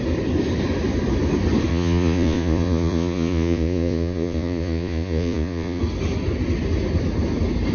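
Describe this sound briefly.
CSX freight train rolling past steadily, a continuous rumble of steel wheels on rail.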